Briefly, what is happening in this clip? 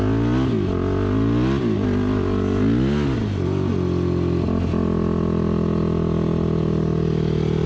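ATV engine running loud and close under way.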